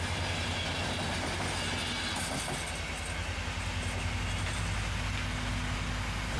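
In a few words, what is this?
diesel locomotive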